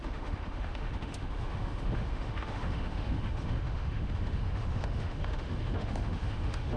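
Steady wind rumble on the microphone while an electric mountain bike rolls downhill over rough ground, with tyre noise and scattered clicks and rattles from the bike.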